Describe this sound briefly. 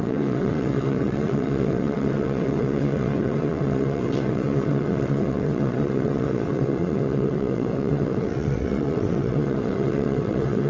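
Propane gas forge burning, a loud steady drone that does not change, with a few faint metallic ticks over it.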